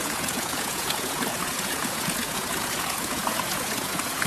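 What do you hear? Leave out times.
Water falling steadily onto the surface of a swimming pool, an even trickling hiss with small splashes.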